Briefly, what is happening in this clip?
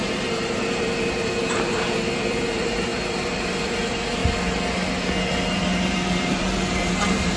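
Steady mechanical hum and whir with a few steady tones, such as a fan or household appliance running.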